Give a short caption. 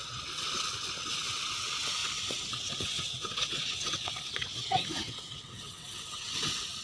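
Dry harvested crop stalks rustling and crunching as they are trodden on, gathered and lifted into bundles, in many short crackles over a steady high hiss.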